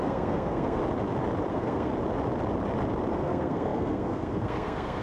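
Steady wind and road noise of a vehicle driving at speed, an even rushing hiss with no distinct engine note.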